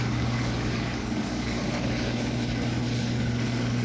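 Steady low hum of an aquarium's water pumps and filtration, with an even rush of moving water over it.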